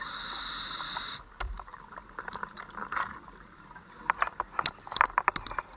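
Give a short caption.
Scuba diver breathing underwater through a regulator.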